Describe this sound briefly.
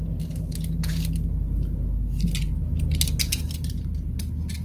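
Irregular small clicks and scrapes of a pointed metal tool picking at the edge of a phone's frame, lifting the plastic liner off double-sided adhesive, over a low steady hum.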